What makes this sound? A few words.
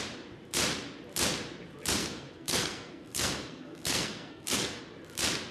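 electric spark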